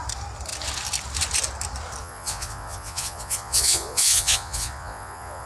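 Metal chain handcuffs clicking and rattling as the cuffs are handled and their ratchets worked: a run of short sharp metallic clicks, loudest and thickest about three and a half seconds in.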